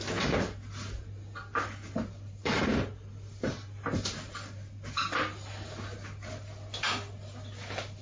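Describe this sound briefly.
Irregular knocks, clatters and rustles from rehanging curtains: fabric and curtain rings handled on a metal rod and an aluminium stepladder being moved.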